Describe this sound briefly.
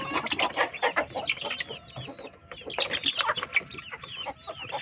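A mixed flock of backyard chickens, large and small, clucking, with many short calls overlapping.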